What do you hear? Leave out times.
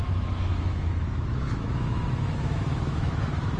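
Motorcycle engine running steadily under way, heard from on the rider's own bike.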